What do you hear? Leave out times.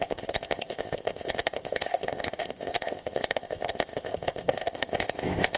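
Dense, irregular rattling and knocking of an action camera strapped to a running dog, the mount jostling with every stride.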